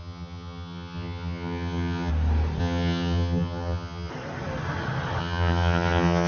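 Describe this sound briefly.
Road traffic passing close by.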